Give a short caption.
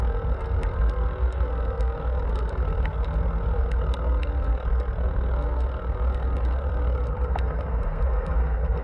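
Steady low wind rumble buffeting a bike-mounted camera's microphone while riding a bicycle on a paved path, with tyre hiss on the asphalt and scattered light clicks and rattles throughout.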